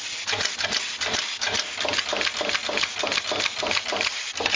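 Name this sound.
insertion machine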